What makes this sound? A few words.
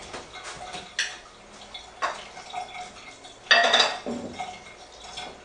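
water tap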